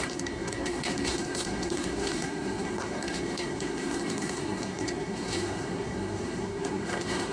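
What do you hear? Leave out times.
Scissors snipping and hands handling a plastic fish-shipping bag: scattered sharp clicks and plastic crinkling, over a steady low hum.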